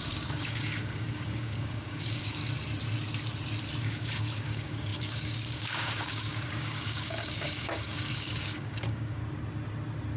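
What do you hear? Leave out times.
Tap water running into a sink over boiled pork bones in a plastic colander as they are rinsed by hand, with a few sharp knocks.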